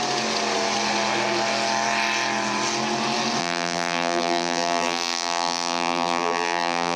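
Mud-racing truck engine held at high revs, a steady drone with little change in pitch, over a constant hiss of mud and water spray.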